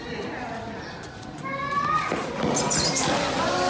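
People's voices, talking and calling out, growing louder from about one and a half seconds in, with a couple of sharp knocks among them.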